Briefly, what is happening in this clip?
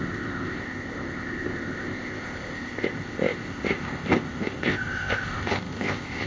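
ATV engine running steadily while riding, heard from on board.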